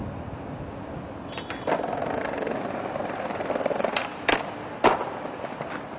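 Skateboard wheels rolling over smooth concrete, with a few sharp clacks of the board hitting the ground, the loudest about four and four and a half seconds in.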